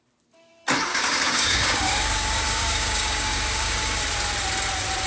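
A freshly rebuilt Porsche 911 3.2-litre air-cooled flat-six is started. About a second in the starter cranks it briefly, it catches just before two seconds in, and it settles into a steady idle with a constant high whine over it.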